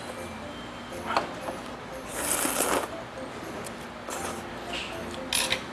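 Slurping clam kalguksu noodles and broth: one long slurp about two seconds in and two shorter slurps near the end, after a single click about a second in, over a faint steady hum.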